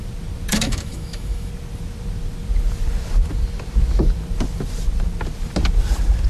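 Low rumble of wind on the microphone aboard a bass boat, with a few sharp knocks and clatters as a bass is landed and handled on the boat: a loud one about half a second in and several more in the second half.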